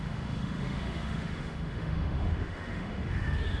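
Steady low rumble of city traffic in the background.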